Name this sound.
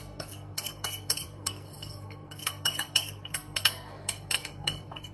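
frying chicken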